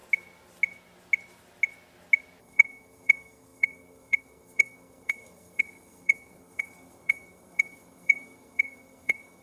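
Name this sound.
metronome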